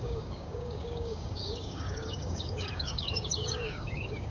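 Birds singing: high twittering songs and chirps, with a low cooing note repeated about twice a second, over a steady low rumble.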